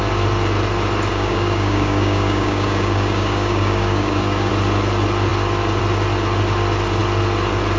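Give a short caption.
Bush WMNB712EW washing machine draining between rinses: its drain pump runs with a steady low hum and a few higher tones over it.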